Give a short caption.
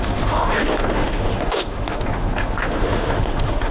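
Close-miked biting and chewing of braised beef tendon, with many small, sharp mouth clicks throughout.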